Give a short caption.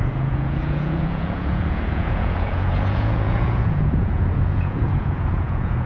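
Motor traffic going by.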